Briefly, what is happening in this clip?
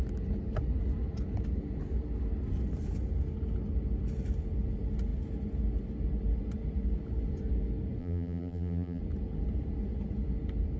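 Airbus A321LR cabin noise heard from a window seat while the airliner is on the ground: a steady low rumble with one constant hum above it, engines at idle as it taxis.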